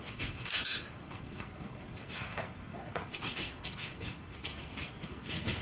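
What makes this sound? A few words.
clicker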